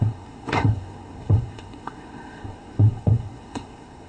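Clear acrylic stamp block being inked and pressed onto card on a tabletop: a series of about six soft knocks and taps, the sharpest about three quarters of a second in.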